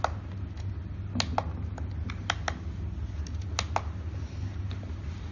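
Push buttons on a BYGD battery charger's front panel clicking as they are pressed to step it into maintenance mode. There are about four quick click-click pairs and a couple of single clicks, over a low steady hum.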